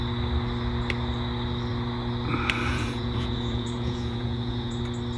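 A faint, steady mechanical hum from the C8 Corvette Z06's hot engine bay, with a thin steady high whine above it and a couple of faint clicks.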